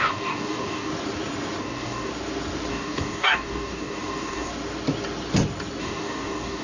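A dog yipping a few short times, several in quick succession at the start and once more about three and a half seconds in, over a faint steady hum. A single sharp knock about five and a half seconds in.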